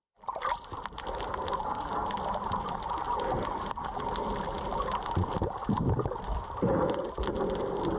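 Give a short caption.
Muffled water sloshing and gurgling with low thumps, heard underwater. It comes in three stretches.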